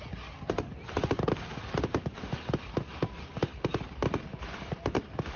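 Aerial fireworks going off: a rapid, irregular string of sharp bangs, several a second, over a steady crackling hiss from the bursting shells.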